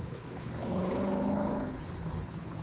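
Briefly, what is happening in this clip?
Exhaust of Ford Mustang performance cars in slow street traffic.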